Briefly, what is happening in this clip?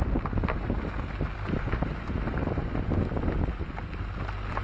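Train running as it pulls into a station, heard from a window: a low rumble with many short clicks and knocks from the wheels and carriage, and wind buffeting the microphone.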